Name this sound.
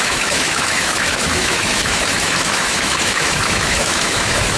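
rain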